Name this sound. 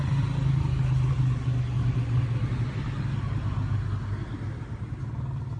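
traffic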